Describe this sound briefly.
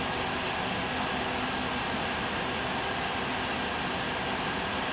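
Heuliez GX 137 city bus standing at a stop, running at idle: a steady hum with a faint high whine.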